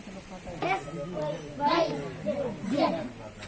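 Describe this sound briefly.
Children's voices calling out short phrases.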